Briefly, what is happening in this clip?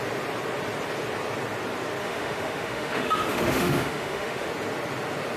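Steady hiss of a large pan of zucchini cooking on the stove with freshly poured blended tomato.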